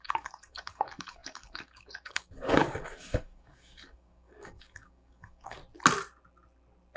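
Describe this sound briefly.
Shiba Inu biting and chewing food in short, irregular bouts with quiet gaps between.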